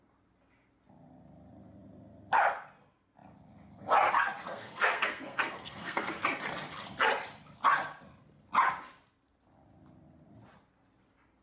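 Corgi barking with low growls around the barks: a single bark about two and a half seconds in, a rapid string of barks for about four seconds, then two separate barks, with a low growl again near the end.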